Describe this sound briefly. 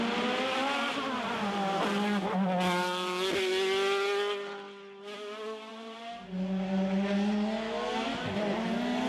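Hillclimb racing cars, single-seaters and sports prototypes, accelerating hard through the gears in a string of separate passes. The engine note climbs in pitch through each gear and drops sharply at each shift.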